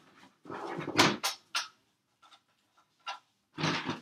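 Handling noise: two bursts of rustling and clattering, a second or so each, with a quiet gap between them.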